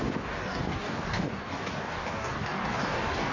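Freight train cars rolling past, a steady rumble with irregular clattering knocks from the wheels on the track.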